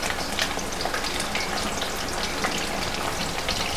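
Chicken lollipops deep-frying in a kadai of hot oil, their second fry: a steady sizzle with frequent small pops and crackles.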